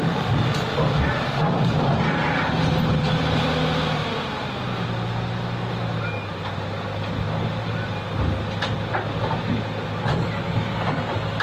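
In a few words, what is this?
crawler crane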